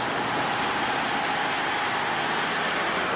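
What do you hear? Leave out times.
Broad-gauge passenger coaches rolling past close by: a loud, steady noise of wheels running on the rails.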